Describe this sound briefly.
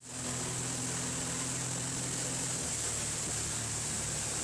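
Motorboat engine running steadily while towing at speed, over the rush of water from the wake and wind on the microphone.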